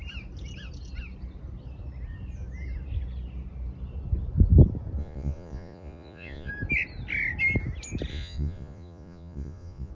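Small birds chirping and singing, many short overlapping calls, busiest near the end, over a steady low rumble. A single dull thump about halfway, louder than the birds, and a few softer knocks later.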